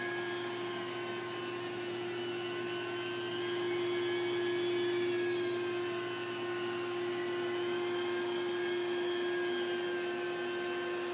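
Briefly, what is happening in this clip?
Rotary carpet-cleaning extraction machine running steadily: a motor whine under a higher suction tone.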